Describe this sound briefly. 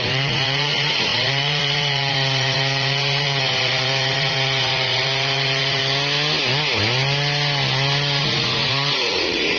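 Stihl MS440 two-stroke chainsaw cutting through a durian log, its engine pitch dipping and recovering again and again as the chain loads up in the wood.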